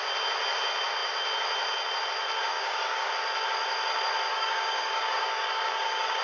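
The onboard sound of an HO-scale Athearn Genesis GP40-2L model diesel locomotive playing its diesel engine sound through a small speaker as the model is given power and moves off. It is a steady, thin, noisy engine sound with steady high whining tones.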